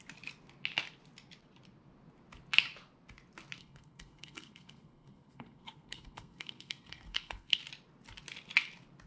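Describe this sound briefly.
Dry, brittle soap being picked and scraped apart with a small knife blade, crackling and crunching in irregular clusters of crisp clicks.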